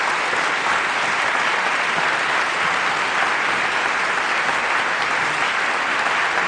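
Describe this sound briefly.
A concert-hall audience applauding.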